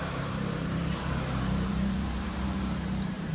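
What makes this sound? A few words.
vehicle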